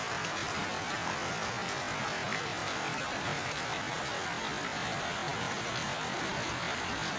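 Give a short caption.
Heavy tropical rain pouring steadily onto garden plants, leaves and bare ground, an even hiss with no letup.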